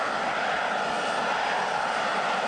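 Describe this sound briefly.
A BAC Lightning F.6's Rolls-Royce Avon turbojet running steadily, a loud, even jet noise with a slowly wavering edge; only one of the aircraft's two engines is running.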